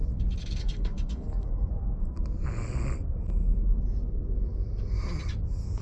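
Cat crying out several times in short calls of about half a second each, over a steady low rumble.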